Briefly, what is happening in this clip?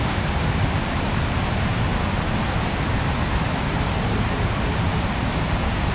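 Steady rush of water from the Rhine Falls, a large river waterfall: an even, unbroken noise, heaviest in the low end.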